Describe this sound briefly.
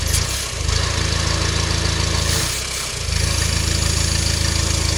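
Vlčnovjan 4x4 compact tractor's engine running steadily while it drives the backhoe's hydraulics.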